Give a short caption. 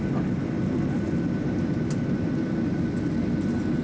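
Steady cabin drone of a Boeing 737-800 in flight: the CFM56-7 turbofan engines and the airflow past the fuselage heard from inside the passenger cabin, with a faint steady whine over the low rumble.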